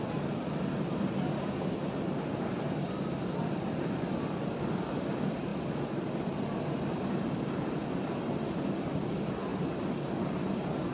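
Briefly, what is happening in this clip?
Steady rushing background noise at an even level, with faint voices underneath.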